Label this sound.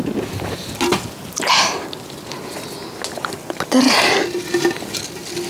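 handling noise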